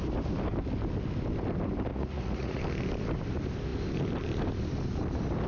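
Wind buffeting a GoPro Hero 8's microphone on the move: a loud, steady low rumble broken by frequent short crackling gusts.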